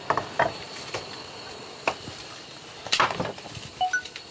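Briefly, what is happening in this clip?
Light kitchen taps and clinks.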